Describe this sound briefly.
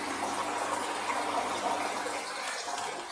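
Airlift in a homemade acrylic fish-egg incubator bubbling and splashing steadily as air lifts the water and circulates it, aerating it, with a faint low hum underneath.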